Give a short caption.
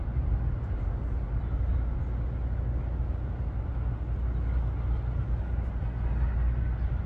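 Steady outdoor city ambience: a continuous low rumble with a hiss over it.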